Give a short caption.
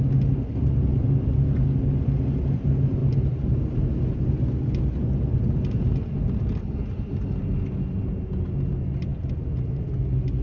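An old Jeep's engine and drivetrain running at low speed on a rough dirt trail, a steady low rumble heard from inside the cab, with a few light knocks and rattles over bumps.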